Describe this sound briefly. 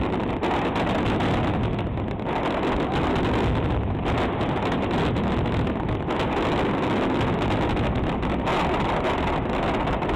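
Fireworks finale barrage: shell bursts come so fast that they merge into one loud, continuous rumble that overloads the microphone.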